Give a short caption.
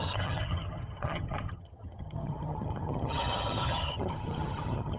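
Underwater rush and rumble of water moving past a diver's camera as he swims along a reef, with many scattered clicks and knocks.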